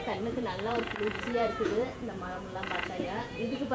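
A woman's voice, with short, rasping, pulsed calls about a second in and again near three seconds.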